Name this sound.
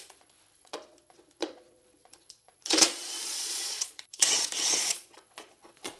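cordless drill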